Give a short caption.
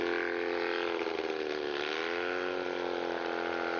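Wallis autogyro's engine running at flight power overhead through an aerobatic display, its note rising and falling as the machine manoeuvres and passes.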